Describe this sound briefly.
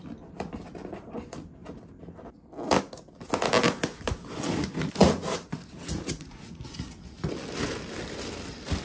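Crinkling and rustling of something being handled.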